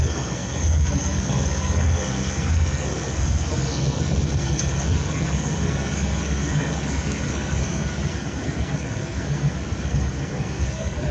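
Steady low rumble of road and engine noise heard from inside a moving vehicle, a little louder in swells during the first few seconds.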